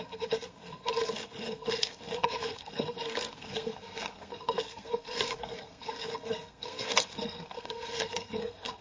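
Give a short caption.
A drawknife pulled along a log, scraping and peeling off the bark in repeated strokes.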